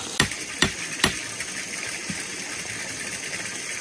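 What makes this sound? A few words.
striking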